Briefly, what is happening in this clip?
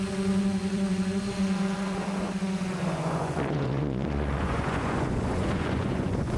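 Quadcopter's four Multistar 2212 920kv brushless motors spinning 12-inch carbon-fibre propellers, heard from the on-board camera as a steady buzzing hum.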